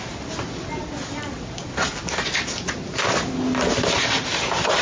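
Pages of a hardcover picture book being handled and turned: a run of crisp paper rustles starting about two seconds in.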